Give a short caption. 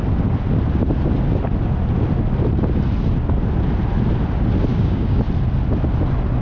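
Wind buffeting the microphone of a camera on the hood of a moving car, a steady low rumble with road noise underneath.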